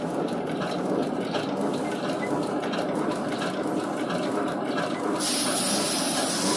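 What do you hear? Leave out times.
Mini thresher machine running steadily, a continuous rushing noise of the machine working through the crop.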